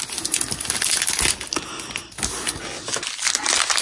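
Grey plastic mailer envelope being handled and torn open by hand: crinkling and tearing, with a cluster of sharp crackles about a second in, then softer rustling.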